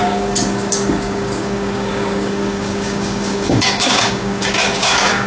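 A metal spoon scraping in a mesh tea strainer, pressing milkshake through into a glass bowl: a few short scrapes in the second half, over a steady low hum.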